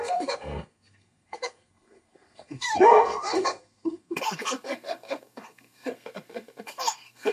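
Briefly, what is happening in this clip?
A small dog barking several times at a baby, and the baby laughing in response.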